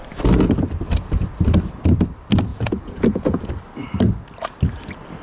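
Irregular knocks and thumps against the plastic hull of a fishing kayak as fish and gear are handled aboard, about a dozen in quick succession, the loudest about half a second, two seconds and four seconds in.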